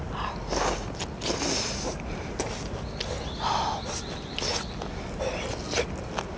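Close-miked chewing of grilled pork: wet mouth clicks and lip smacks, with a few short breathy puffs.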